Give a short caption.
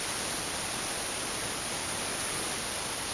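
Dry-ice blasting nozzle's compressed-air jet hissing loudly and steadily without a break.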